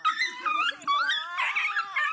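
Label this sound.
dog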